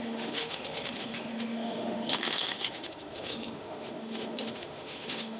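Mussel shells clicking and clinking against one another as they are taken from a small plastic pot and laid on potting soil, with a busier burst of clinks about halfway through.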